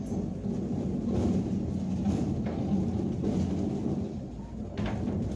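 Inside a moving ZiU-682V trolleybus: a loud, low rumble of the body and running gear over the road, with a few knocks and rattles from the bodywork as it jolts.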